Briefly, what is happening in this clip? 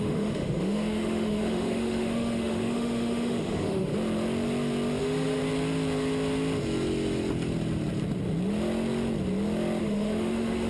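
Dirt-track race car engine at racing speed, heard from inside the cockpit.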